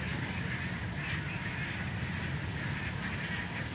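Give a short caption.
Steady outdoor ambience: a continuous chorus of many small animal calls over a low, even rumble.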